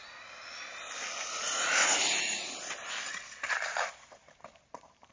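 HSP Wolverine RC truggy with a brushless motor speeding along asphalt toward and past, its motor whine and tyre hiss swelling to a peak about two seconds in, then fading away by about four seconds.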